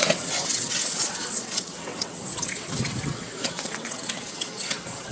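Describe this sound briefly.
Aerosol spray-paint cans in use: short hissing spray bursts with sharp metallic clicks and clinks of the cans.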